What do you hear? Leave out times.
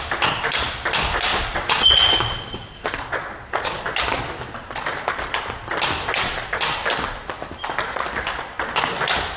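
Table tennis rally.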